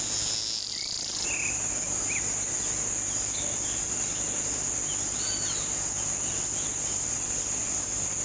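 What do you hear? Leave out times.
Cicada singing.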